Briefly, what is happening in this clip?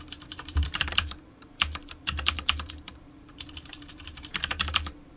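Computer keyboard typing.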